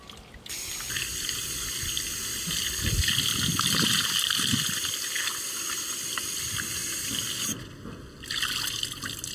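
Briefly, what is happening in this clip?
Water running from an outdoor tap and splashing as produce is washed under it.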